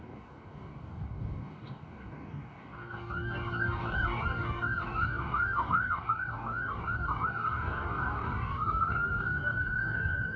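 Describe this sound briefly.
Emergency vehicle siren.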